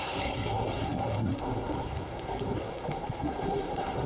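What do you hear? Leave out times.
Scuba diver breathing through a regulator underwater, faint.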